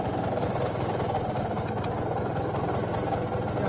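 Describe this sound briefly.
1958 Zündapp Bella R154K scooter's single-cylinder two-stroke engine running while being ridden.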